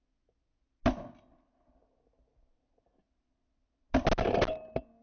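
Two shotgun blasts about three seconds apart, fired at a passing flock of ring-necked ducks. The second blast is longer and is followed by a faint steady hum.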